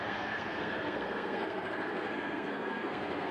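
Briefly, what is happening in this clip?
Trains passing on the line, heard as a steady rumble with wheel-on-rail noise.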